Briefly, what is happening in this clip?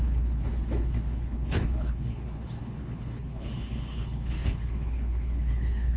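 JR West 223 series electric train running on the line: a steady low rumble of wheels on rail with a few sharp clicks from the track.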